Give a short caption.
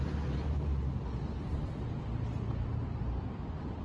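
Street traffic noise.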